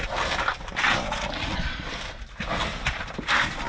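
Gravel crunching in irregular scuffs and steps as a person moves about and crouches down on it.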